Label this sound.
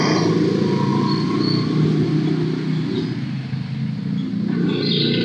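engine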